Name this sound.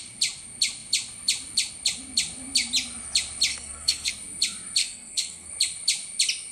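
squirrel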